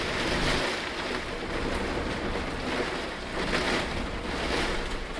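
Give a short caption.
Storm wind gusting over a phone's microphone.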